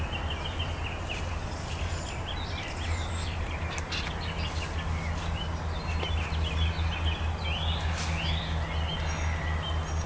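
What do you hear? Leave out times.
Small birds chirping and trilling on and off over a steady low rumble.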